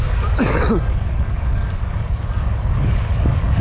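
A steady low rumble, with a person briefly clearing their throat about half a second in.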